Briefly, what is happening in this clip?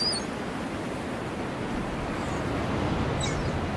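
A steady wash of seaside surf, with a few short, high bird calls over it.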